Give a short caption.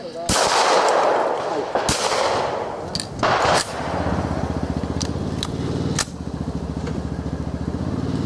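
Shotgun reports at clay targets.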